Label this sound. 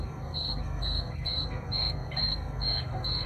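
cricket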